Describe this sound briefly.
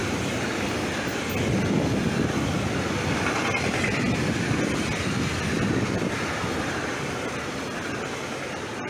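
Freight train of double-deck car-carrier wagons running past.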